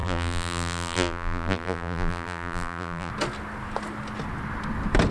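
A motorhome's side habitation door being opened and a person stepping down out of it: a series of clicks and knocks from the latch, door and step, the loudest knock near the end.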